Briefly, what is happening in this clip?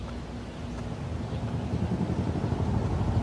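Engine running with a low, fast-pulsing rumble, fading in and growing steadily louder.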